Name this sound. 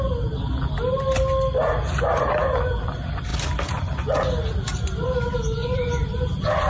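animal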